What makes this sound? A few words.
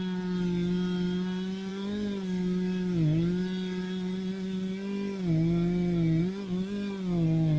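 chainsaw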